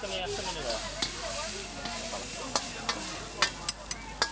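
Fried noodles sizzling in a hot wok while a metal ladle stirs and scrapes them, with sharp clanks of the ladle against the wok, several of them in the second half as the noodles are pushed out onto a plate.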